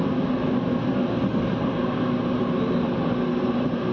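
Mumbai Monorail train running along its elevated track, heard from inside the passenger car: a steady, loud running noise with a constant low hum.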